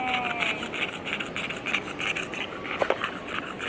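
Bulldog panting in a quick, even rhythm, tired and hot after a long walk on a warm day, over a steady hum of distant traffic. A short sharp click sounds about three seconds in.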